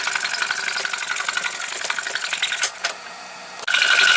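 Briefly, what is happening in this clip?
A coping saw cutting through a maple blank.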